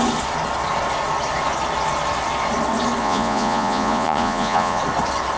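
Bathroom sink tap turned on and left running, a steady stream of water into the basin that starts abruptly. Two light clicks come about four seconds in.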